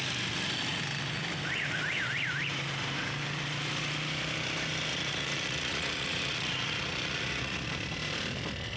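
Motorcycle engine running steadily while it rides through city traffic, with street and traffic noise around it. About one and a half seconds in, a short warbling tone sweeps up and down about four times.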